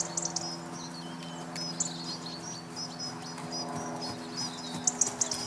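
Small birds chirping and twittering repeatedly, with quick runs of sharp high notes near the start and again about four and a half seconds in, over a steady low hum.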